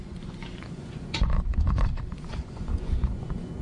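Handling noise from a camera being moved and repositioned: a few heavy low thumps and knocks about a third of the way in, over a steady low hum.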